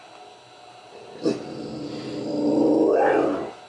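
A young Rottweiler giving one long, drawn-out vocal grumble that swells in loudness to a peak about three seconds in and then stops, her way of demanding that the paused TV start playing again.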